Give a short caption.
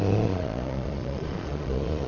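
Narrow-body twin-jet airliner passing low overhead.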